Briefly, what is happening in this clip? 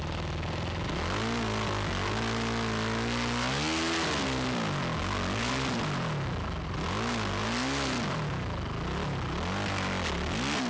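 Dirt bike engine running loud and close: a steady idle.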